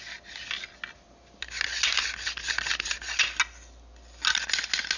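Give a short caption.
Handheld Shimomura garlic slicer in use: quick rasping strokes of food across its blade, in several short bursts.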